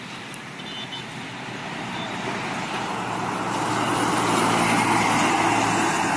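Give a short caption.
Volvo B9R sleeper coach passing by at highway speed.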